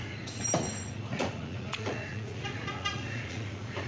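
A short vehicle horn toot about half a second in over a steady low hum, with a few sharp knocks.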